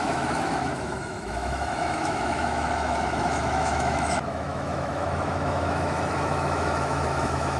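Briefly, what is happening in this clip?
Heavy diesel engine of earthmoving machinery running steadily at working revs, its note briefly dipping and shifting a few times.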